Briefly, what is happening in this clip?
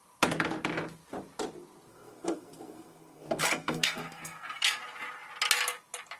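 A ball rolling and clattering down a plastic marble-run track and through K'Nex pieces.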